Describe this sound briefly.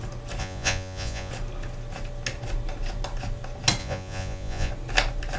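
Scattered light clicks and taps from fingers working a new dial cord around the dial drum of a valve radio chassis as the drum is turned, over a faint steady hum.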